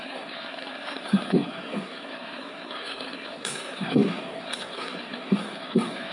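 About half a dozen dull knocks and light clicks as jewelry pliers and rhinestone cup chain are handled and set down on a fabric-covered table. The loudest knock comes just under four seconds in, over a steady faint hiss.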